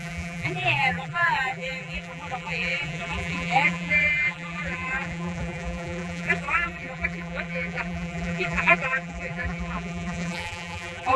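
Low steady hum of a moving vehicle heard from inside a canopied rickshaw, with women's voices over it; the hum cuts off abruptly about ten and a half seconds in.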